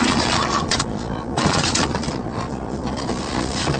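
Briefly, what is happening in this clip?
Aluminium foil lids and takeout containers being handled and opened: scattered crinkles and knocks.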